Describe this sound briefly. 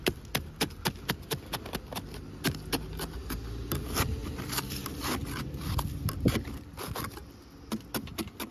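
A wooden-handled steel scraper scraping a thick crust of ice and sleet off a car windshield, in a rapid run of short, sharp strokes.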